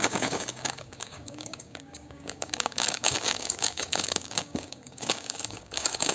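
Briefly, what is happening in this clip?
Foil-lined plastic snack packet crinkling loudly as it is handled and opened, a dense crackle of rustles.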